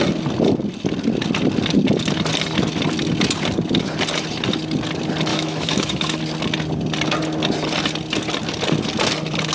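Downhill mountain bike rattling and clattering as it rolls fast over rocks and roots, with a steady low hum underneath.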